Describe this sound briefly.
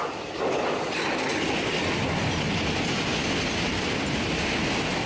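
CSX autorack freight cars rolling past close by: a steady rumble of steel wheels on the rails with occasional clicks.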